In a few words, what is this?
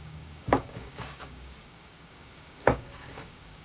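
knife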